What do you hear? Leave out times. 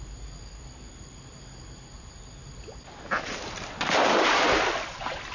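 Steady high insect chirring.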